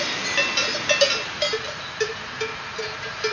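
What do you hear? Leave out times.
Cowbells on grazing cattle clanking irregularly, several bells ringing at different pitches as the cows move.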